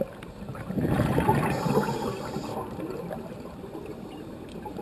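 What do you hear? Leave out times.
Underwater recording of a scuba diver's regulator breathing.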